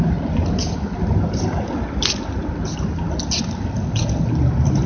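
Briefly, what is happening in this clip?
Footsteps and handling noise from a cell phone carried while walking on a paved sidewalk.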